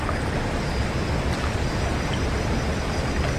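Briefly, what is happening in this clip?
Steady low outdoor rumble with a few faint ticks.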